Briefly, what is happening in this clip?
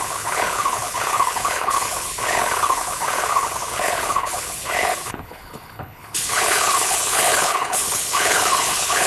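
Airless paint sprayer spraying deck paint in repeated trigger pulls: a hissing spray that cuts off and starts again many times.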